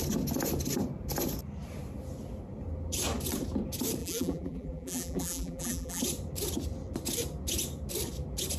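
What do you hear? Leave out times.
Small hobby servo motors of an Arduino laser turret whirring in many short, irregular bursts as the laser is steered back and forth, over a steady low hum.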